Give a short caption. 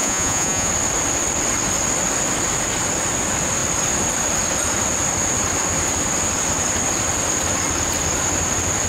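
Insects singing in one steady, high-pitched drone.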